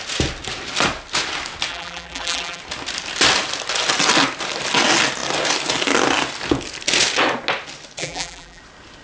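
A sheet of wax paper crinkling and rustling as it is handled and spread out, with a few sharp knocks among the rustling; it dies down near the end.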